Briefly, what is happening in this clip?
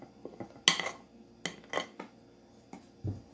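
A metal spoon clinking and scraping against a glass mixing bowl and an aluminium tube pan as thick cake batter is spooned in.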